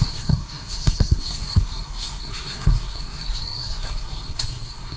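Footsteps on a wet, muddy alley floor, a few irregular dull thuds in the first three seconds, over a steady high-pitched trill.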